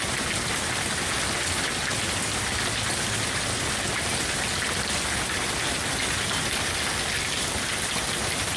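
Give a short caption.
Small hail and rain falling steadily on a patio, chairs and concrete: a dense, even crackle of countless small impacts.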